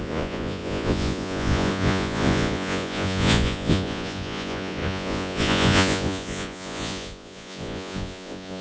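Wind buffeting the microphone, a gusty rushing with a fluttering low rumble, the strongest gusts about three and a half seconds in and again around five and a half seconds in, with scattered light knocks.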